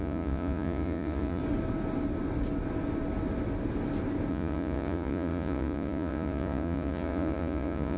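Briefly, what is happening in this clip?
Boeing 787-8 Dreamliner's jet engines at takeoff thrust, heard from inside the cabin during the takeoff roll: a steady, loud rumble with a steady hum running through it.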